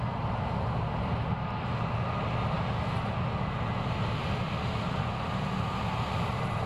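Case IH 8230 Axial-Flow combine running under load while harvesting corn: a steady drone of the engine and threshing machinery as it heads into the standing corn.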